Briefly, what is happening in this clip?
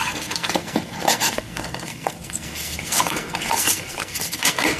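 Cardboard pen gift box being handled.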